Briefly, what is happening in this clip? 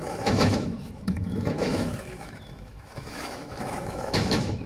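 Skateboard wheels rolling on asphalt and up and down a quarter-pipe ramp in repeated runs.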